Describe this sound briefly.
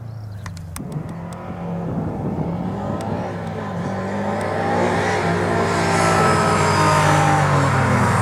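Subaru Impreza WRX's turbocharged flat-four engine revving hard and falling back again and again as the car is thrown between cones on an autocross course, with tyres squealing at times.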